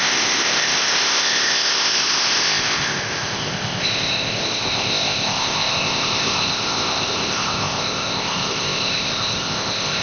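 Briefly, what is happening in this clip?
Jet fighter engines running on the ground: a steady rushing hiss with a high-pitched turbine whine. The sound shifts abruptly a few times.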